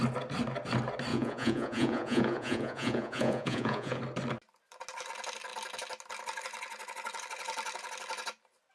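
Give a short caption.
Small brass finger plane shaving a flamed maple violin plate in quick, short, scratchy strokes, the wood curling off in shavings as the arch is carved.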